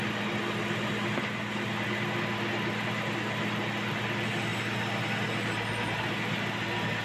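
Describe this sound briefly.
Diesel engine of an L&T-Case backhoe loader running steadily under hydraulic load, heard from inside the cab as the boom swings from the trolley back to the trench.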